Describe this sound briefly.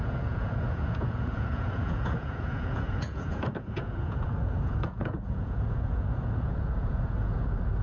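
Inside an N700S Shinkansen car as the train pulls away and accelerates: a steady low running rumble, with faint rising electric motor whines and a few sharp clicks and knocks.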